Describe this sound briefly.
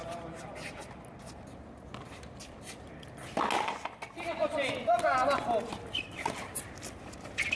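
Frontenis rally: a hollow rubber ball cracking sharply off strung rackets and the frontón's front wall, at irregular intervals. Indistinct voices between shots.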